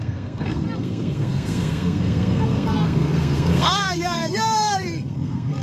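Motocross dirt bikes running on the track: a steady low engine drone that swells in the middle. A man's voice calls out loudly about three and a half seconds in.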